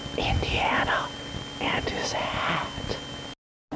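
A person whispering in two short phrases, with a faint steady high-pitched whine behind. The sound cuts off abruptly shortly before the end.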